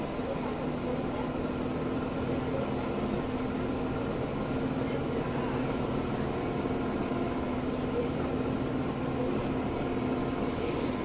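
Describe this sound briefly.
Interior sound of a Mercedes-Benz O530G Citaro G articulated city bus on the move.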